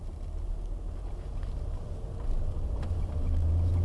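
Car engine and road rumble heard from inside the cabin as the car pulls away from a traffic light, the low rumble growing louder about two and a half seconds in.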